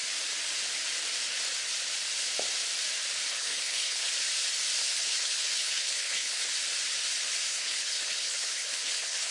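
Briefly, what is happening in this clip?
Ground fountain firework spraying sparks with a loud, steady hiss.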